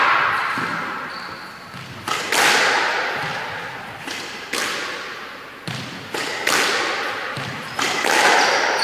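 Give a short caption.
Squash ball being hit back and forth in a warm-up rally.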